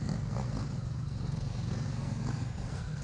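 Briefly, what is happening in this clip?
Two-stroke enduro motorcycle engine running under load, its revs rising and falling as the bike is ridden.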